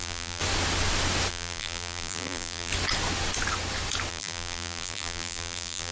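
Close-miked chewing of chewy tteokbokki rice cakes with the mouth closed: scattered sharp, wet mouth clicks at an irregular pace, over a steady low electrical hum.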